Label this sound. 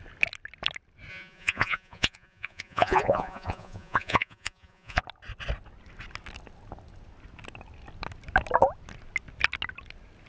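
water splash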